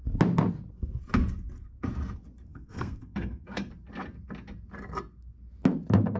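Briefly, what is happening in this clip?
Steel eye bolts being hand-unscrewed from the Superstrut channel that holds a solar panel's aluminium frame to a car roof rack: a dense run of small metal clicks, scrapes and rubbing, with several louder knocks as the panel is loosened and lifted.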